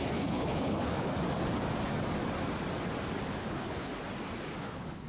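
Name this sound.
water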